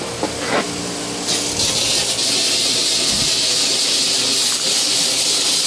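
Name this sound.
sprinkler heads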